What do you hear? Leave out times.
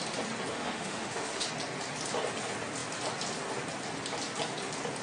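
Steady rain falling on hard street surfaces, with many separate drops striking nearby, some giving short pitched plinks.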